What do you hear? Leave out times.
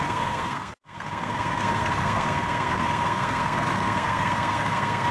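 Fire engine running steadily with a constant high whine over the engine noise.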